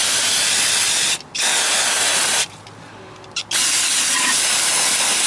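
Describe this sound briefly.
Aerosol can of carb cleaner spraying in three long sprays, a short break between each, washing oil out of a lawnmower's plastic air filter base.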